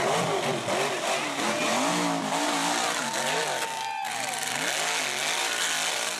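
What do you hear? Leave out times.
Rock bouncer buggy's engine revving hard, rising and falling over and over as it climbs a steep dirt hill, with rough noise from spinning tyres and dirt.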